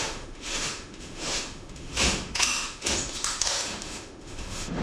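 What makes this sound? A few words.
construction work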